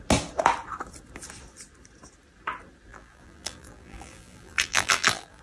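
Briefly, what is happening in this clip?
Hands tearing open and crinkling plastic toy packaging.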